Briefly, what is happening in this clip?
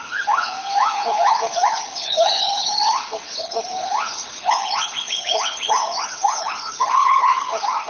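Tropical rainforest animal calls: many overlapping short calls from several animals at once, each a quick note rising in pitch.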